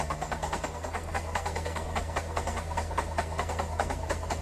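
Starter motor cranking a Cessna 172's Continental engine with the spark plugs pulled, turning it over at a rapid, even pace without firing. It is priming the oil system to build oil pressure.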